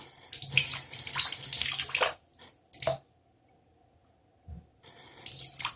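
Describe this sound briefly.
Mini 12 V DC brushless submersible water pump running at full 12 V in a filled sink, its jet of water spraying up and splashing back down. The splashing comes in several bursts with short silent gaps between them, and a faint low hum lies under the louder stretches.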